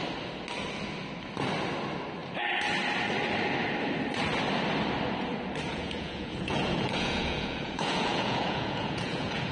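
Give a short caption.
A fast badminton doubles rally.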